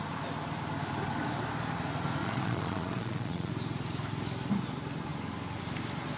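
Steady low hum of an engine running in the background, with one short blip about four and a half seconds in.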